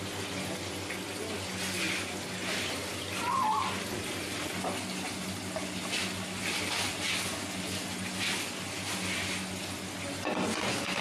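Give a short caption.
Clanks and clatters of kitchen utensils and food on a flat steel street-food griddle over a steady low hum.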